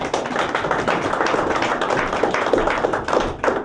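Audience applauding: dense, irregular clapping that dies away near the end.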